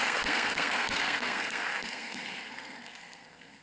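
Audience applauding, with a few sharp single claps standing out about three times a second. The applause dies away over the last two seconds.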